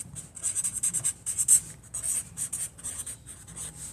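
Quick, irregular scratching strokes, with one louder scrape about two seconds in.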